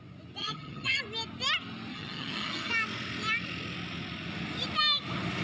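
Box-nosed diesel-electric locomotive hauling a passenger train toward the listener, its engine rumble growing steadily louder, with a motorcycle passing close by near the end.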